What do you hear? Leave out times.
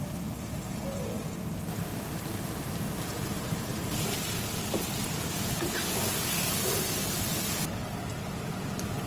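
Onion-and-spice masala and taro pieces frying in a nonstick pan.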